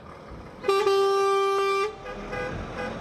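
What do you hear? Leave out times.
Vehicle horns of a departing convoy.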